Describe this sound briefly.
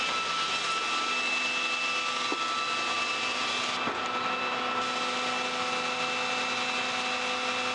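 Garbage truck's hydraulic system whining steadily over the diesel engine running at raised speed while the packer panel is worked by its control lever. The pitch shifts several times as the hydraulic load changes.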